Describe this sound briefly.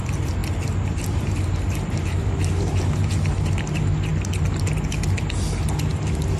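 Mother cat licking and chewing among her newborn kittens, faint irregular wet clicks, as when a queen eats the afterbirth.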